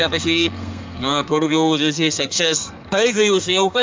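Men's voices talking and calling, with a steady low hum beneath them that stops about one and a half seconds in.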